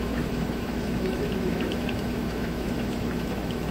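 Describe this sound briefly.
A kitten lapping liquid from a cup: a run of faint, quick laps.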